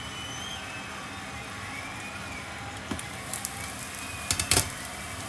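Food frying in a pan with a steady sizzle. There is a sharp knock about three seconds in and a quick cluster of louder knocks about four and a half seconds in.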